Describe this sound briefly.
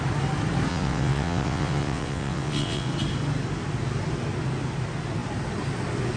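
Steady noise of road traffic.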